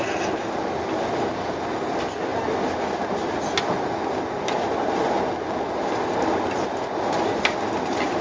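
Steady running noise of a Eurostar Italia train, heard from inside the passenger car as it travels, with a few sharp clicks from the wheels on the track, the loudest about seven and a half seconds in.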